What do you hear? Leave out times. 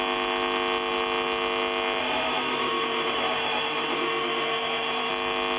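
The buzz tone of the Russian military shortwave station UVB-76, 'The Buzzer', on 4625 kHz, heard through a shortwave receiver as a steady buzz.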